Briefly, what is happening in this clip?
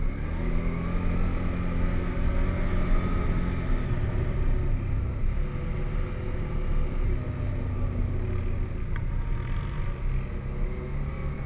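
ATV engine running while riding along a snowy trail.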